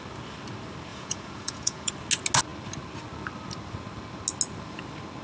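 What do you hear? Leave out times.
Computer keyboard keys tapped one at a time: a dozen or so scattered light clicks.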